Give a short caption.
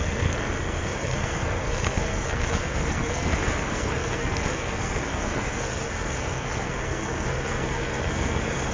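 Motorcycle riding at steady road speed: wind rushing over the action camera's microphone, with the engine's low drone underneath and a faint steady high whine.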